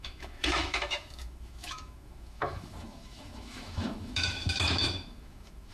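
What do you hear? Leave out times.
A handheld power tool, such as a cordless ratchet or drill, runs in several short bursts, with clinks of metal tools in between, as it backs out the bolts of the engine's rear main seal housing.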